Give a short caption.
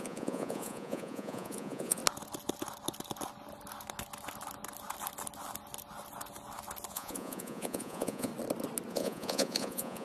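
Small hobby knife carving a poplar wood blank: a faint, irregular run of quick scrapes and clicks as the blade shaves the wood.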